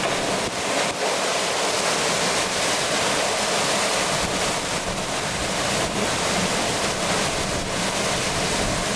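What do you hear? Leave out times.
Hurricane-force wind blowing hard and steadily, with gusts buffeting the microphone.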